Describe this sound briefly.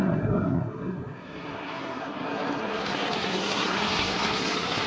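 Propeller aircraft engine noise.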